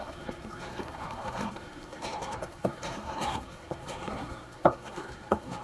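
A coin scraping the coating off a cardboard lottery scratch-off ticket on a wooden tabletop: a quiet run of short rasping strokes, with a few sharper ticks in the second half.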